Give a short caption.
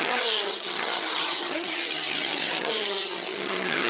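Several racing car engines at high revs as cars run past on a circuit. Their pitch climbs again and again and falls back at each gear change, the engine notes overlapping.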